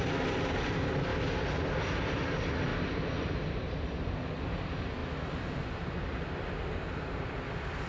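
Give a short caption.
Airbus A320's twin IAE V2500 turbofans at takeoff thrust as the jet climbs away.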